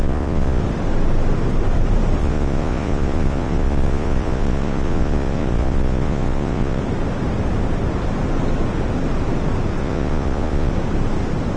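Ocean surf and wind, a steady rushing noise that swells and eases a little, with no distinct breaks or other events.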